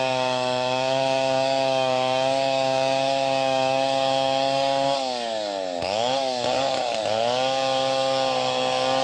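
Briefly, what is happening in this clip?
Stihl two-stroke chainsaw cutting into a squared anonang log.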